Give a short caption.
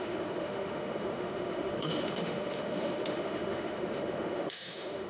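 A can of Rilakkuma cherry-lime drink pulled open by its ring-pull tab: a short hiss of escaping gas as the seal breaks.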